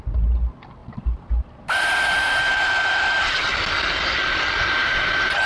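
A handheld power tool's electric motor starts abruptly about one and a half seconds in and runs at a steady high whine with a hiss over it. Before it there are only low, irregular rumbles.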